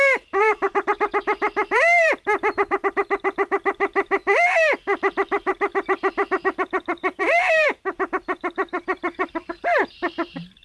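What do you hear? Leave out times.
Greater prairie-chickens calling on a lek.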